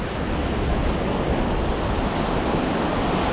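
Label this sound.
ocean waves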